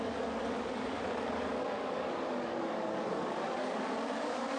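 A pack of MotoGP racing motorcycles on the front straight, many engines at high revs together, making a loud, steady wall of engine noise with several pitches on top of one another.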